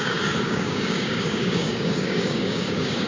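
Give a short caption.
Model Eurocopter Lama helicopter's small jet turbine engine running with a high whine that climbs slowly in pitch as it spools up, over the steady rush of the spinning rotors.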